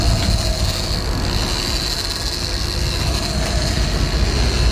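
Sportfishing boat's engines running steadily while the boat moves, with water rushing in the wake.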